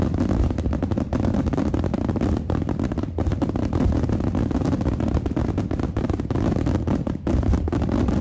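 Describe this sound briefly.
Daytime aerial fireworks: shells bursting overhead in a rapid, dense barrage of bangs and crackle.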